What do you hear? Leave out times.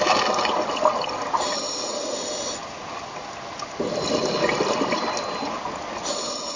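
Scuba diver breathing underwater through a regulator.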